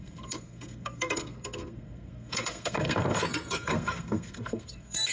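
Steel open-end wrenches clicking and clinking against a brass check valve and its flare nut as the nut is worked loose, with a busy run of metal rattles in the middle. A sharp metal clank with a short ringing tail comes near the end.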